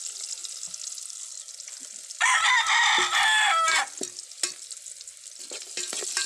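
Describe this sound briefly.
Garlic and onion sizzling in hot oil in a metal pot, stirred and scraped with a metal spoon, making a steady hiss dotted with small clicks.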